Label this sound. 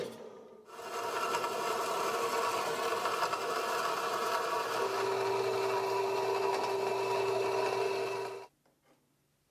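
power tool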